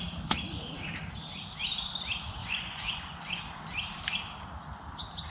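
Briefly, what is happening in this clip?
Several small birds singing and chirping over and over, over a steady low background rumble.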